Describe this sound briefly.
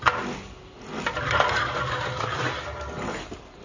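Irregular clinks, knocks and scrapes of metal parts and tools being handled while an electric motor is fitted back onto a concrete mixer. There is no steady hum, so the motor is not running.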